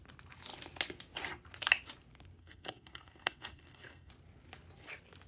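Glossy bead-studded slime being squeezed and pressed by hand, giving a dense run of irregular sticky pops and crackles, loudest about a half to one and a half seconds in and thinning out later.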